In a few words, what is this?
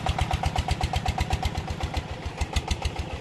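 diesel engine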